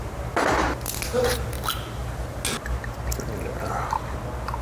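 Soju poured from a green glass bottle into a glass, a thin trickle that rises in pitch as the glass fills near the end. Before it, a sharp click about half a second in and a few light clinks and knocks of glass bottles being handled.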